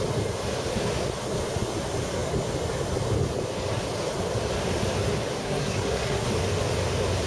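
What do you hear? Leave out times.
Sakurajima ferry's propeller wash churning the harbour water: a steady rushing noise with a low rumble under it, unbroken throughout.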